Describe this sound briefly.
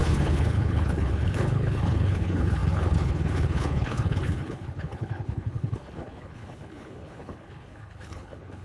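Scooter engine running while riding a dirt track, with a rush of wind and road noise.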